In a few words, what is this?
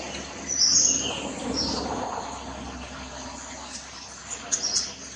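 forest ambience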